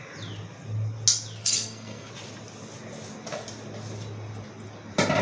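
Metal ladle clinking against a large metal cooking pot while grated coconut and roasted semolina are stirred together, with two sharp clinks about one and a half seconds in.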